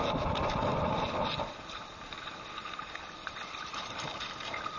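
Footsteps and scuffing on a dirt and gravel trail, with knocks close to the microphone, dying down to a faint hiss about two seconds in.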